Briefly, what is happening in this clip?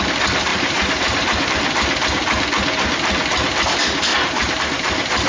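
Sawmill machinery running steadily: an engine drone with a fast, even low pulse and a faint steady hum above it.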